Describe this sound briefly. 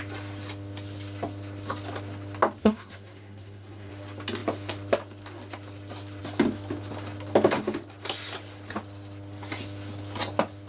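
Cardboard packaging of a Google Home Max being handled: the printed outer sleeve slid off the box and the lid lifted, giving scattered scrapes, taps and rustles.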